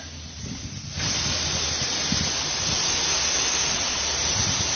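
A short click, then about a second in a loud, steady hiss starts suddenly as the bleed screw on a small LPG cylinder's valve is opened. Trapped air is venting out while the cylinder fills from a larger cylinder.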